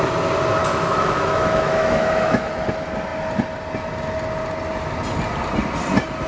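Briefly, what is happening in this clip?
Passenger train with an E.401 electric locomotive rolling slowly past close by: coach wheels clicking and clacking over the rails under a steady high whine.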